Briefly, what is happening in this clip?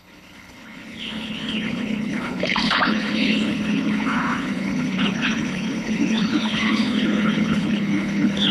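Recorded wild-bird ambience of assorted chirps and calls over a steady low buzzing chorus.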